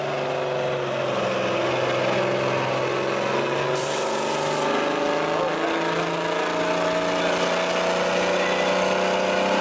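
Diesel engine of an old Peterbilt semi tractor running under throttle; its pitch dips briefly about four seconds in, then climbs steadily as the truck gains speed. A short hiss sounds about four seconds in.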